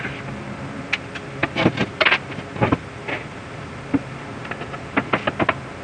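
Scattered sharp clicks and light knocks of small tools and hardware being handled and set down on a workbench, the loudest cluster about two seconds in and a quick run of clicks near the end.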